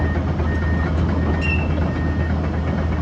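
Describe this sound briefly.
Tracked hydraulic excavator moving off.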